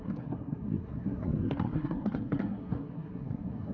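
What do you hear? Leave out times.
Aerial fireworks display: a dozen or more sharp bangs from bursting shells at uneven intervals, several close together at times, over a constant low din.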